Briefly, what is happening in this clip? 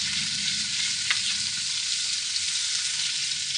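Pork belly slices and tofu frying on a hot coated griddle over a gas stove.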